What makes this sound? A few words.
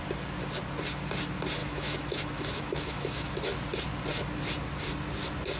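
toothbrush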